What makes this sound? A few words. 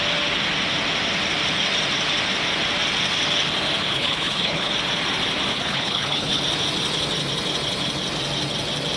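factory machinery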